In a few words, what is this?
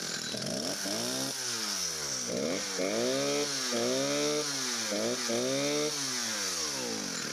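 chainsaw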